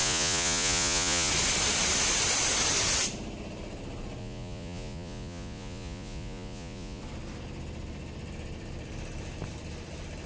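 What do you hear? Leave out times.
Car lift being lowered: two loud bursts of compressed-air hiss from the lift's release valve.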